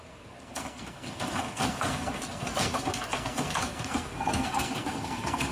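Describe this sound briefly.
Hand cart with a loaded blue plastic crate being pushed over gravel: wheels crunching and the crate rattling in a continuous clatter.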